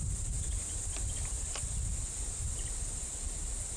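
Steady high-pitched insect chorus, with a low rumble underneath and a couple of faint clicks about one and two seconds in.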